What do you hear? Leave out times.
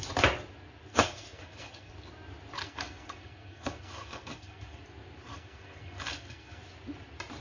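A large kitchen knife chopping a raw whole chicken into pieces on a cutting board: irregular knocks of the blade hitting the board as it cuts through joints and bone.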